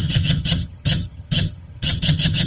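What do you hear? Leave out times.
Airsoft rifle firing.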